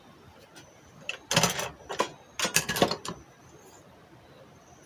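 Hand-handling noise from small parts being fiddled with and moved: two short flurries of clicks and rustles, the first about one and a half seconds in, the second around three seconds in.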